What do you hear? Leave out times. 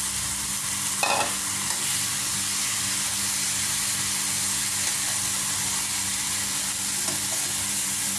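Vegetables and halved boiled eggs sizzling in a frying pan, stirred with a metal utensil that scrapes the pan, with a few sharp clicks of utensil on pan. A steady low hum runs underneath.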